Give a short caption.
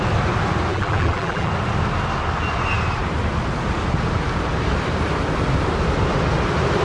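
Scania V8 diesel truck under way on the road: a steady low engine drone over tyre and road noise, the engine note swelling and easing a little as it drives.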